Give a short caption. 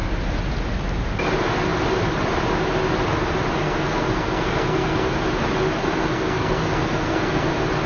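Wind buffeting the microphone on a large ferry's open deck over the steady rumble of the ship.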